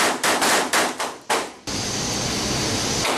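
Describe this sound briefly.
Pistol shots echoing in an indoor range: two fast strings of about seven or eight shots each from a Ruger LCP .380 compact pistol.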